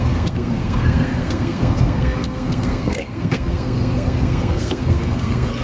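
Steady low mechanical rumble, like a motor running nearby, with a few short light clicks.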